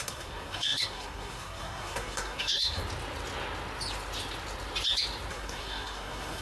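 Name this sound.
sparrow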